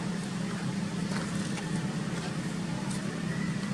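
A steady low hum with faint, scattered rustles and crackles of dry leaves as monkeys wrestle on leaf litter. There is no screaming.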